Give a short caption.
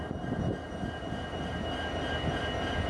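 An electric-locomotive-hauled passenger train running into a station, with a continuous rumble and high whining tones.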